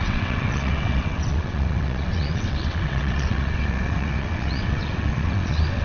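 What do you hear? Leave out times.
Small birds chirping and calling here and there.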